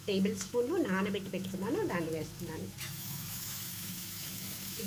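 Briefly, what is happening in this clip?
Onions and green chillies sizzling in oil in a stainless steel kadai, with a metal spatula stirring and scraping against the pan.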